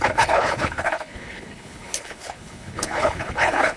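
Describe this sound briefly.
Water swishing and sloshing in a plastic gold pan, with grit rubbing, as drywasher concentrates of black sand are panned down in a tub of water.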